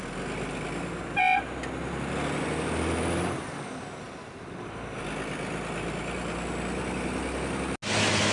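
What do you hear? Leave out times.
Bus engine heard from inside the cabin while driving, its pitch rising and falling as it pulls.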